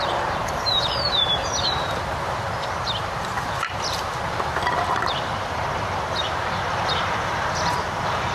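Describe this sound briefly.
Outdoor ambience.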